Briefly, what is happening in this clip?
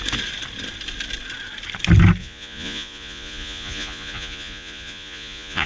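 Dirt bike engine revving up and down as it rides a rough, muddy trail.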